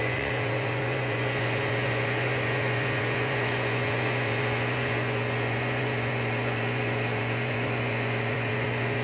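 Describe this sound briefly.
Aquarium air pump humming steadily under a constant hiss, running the tank's sponge filter.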